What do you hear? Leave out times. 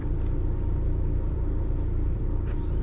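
Pen scratching on sketchbook paper in quick, short hatching strokes.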